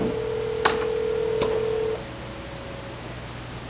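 Telephone ringback tone over a speakerphone: one steady tone lasting about two seconds, the sign that the dialled phone is ringing, with two sharp clicks during it.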